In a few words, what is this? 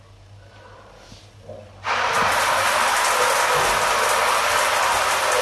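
shower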